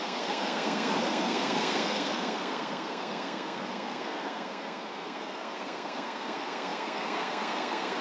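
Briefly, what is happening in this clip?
Big ocean waves surging and breaking on a shore of volcanic rock and sand, with wind.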